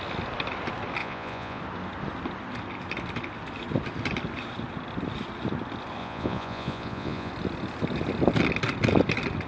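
Bicycle ridden at low speed: wind on the microphone and tyre noise, with scattered rattles and knocks, and a cluster of louder ones near the end.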